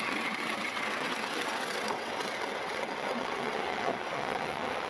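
Model train running on the track close by: a steady whirring rattle of its wheels on the rails and its small electric motor.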